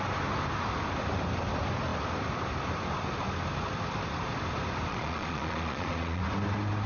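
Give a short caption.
Steady street traffic and road noise.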